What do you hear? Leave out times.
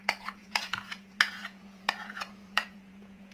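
Spoon clinking and scraping against a bowl as mayonnaise is scooped out and dropped onto diced vegetables: a dozen or so irregular clicks, over a steady low hum.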